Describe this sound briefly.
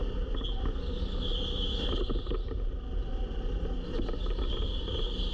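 Rental go-kart engine running at speed, heard from the driver's seat, with a high squeal coming and going several times.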